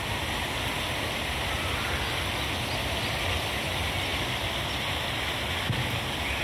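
Steady rush of flowing water, with a brief low thump about five and a half seconds in.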